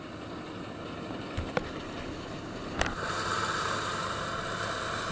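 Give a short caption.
Bizon combine harvester running while harvesting: its diesel engine and threshing machinery drone steadily, with a few sharp knocks.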